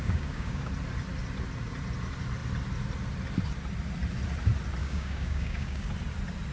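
Steady low rumble of a car heard from inside its cabin, with a few brief soft knocks.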